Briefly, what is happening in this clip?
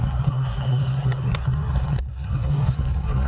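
Wind rushing over an action camera's microphone on a road bike moving at racing speed: a loud, steady low rumble with road noise from the bike.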